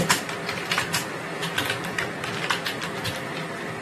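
Computer keyboard being typed on: irregular, scattered key clicks.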